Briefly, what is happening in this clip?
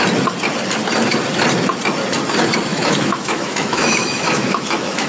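Automatic paper cup making machine running, its rotary forming turret and mechanisms making a fast, steady clatter of rapid clicks and knocks.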